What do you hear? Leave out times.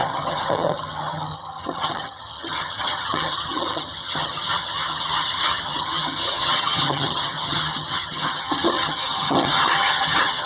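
Chopped onions sizzling as they fry in oil in a non-stick pan, nearly cooked, with a spatula stirring them and scraping and knocking against the pan now and then.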